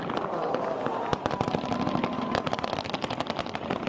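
Consumer-grade (1.4G) fireworks firing in a dense barrage: many rapid, overlapping shots and crackles a second, without a break.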